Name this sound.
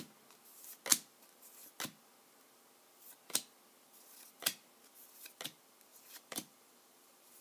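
trading cards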